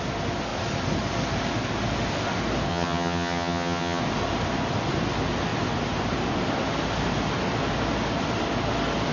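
Steady loud rushing of wind and water on the open deck of a moving ferry, with a faint steady tone under it.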